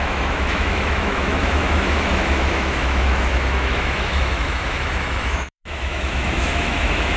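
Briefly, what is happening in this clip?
Heavy toll-road traffic, buses and trucks passing close by with a steady engine and tyre rumble.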